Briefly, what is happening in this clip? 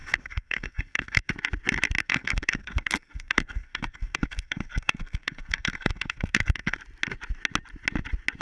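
A dog running through snow, heard from a camera strapped to its harness.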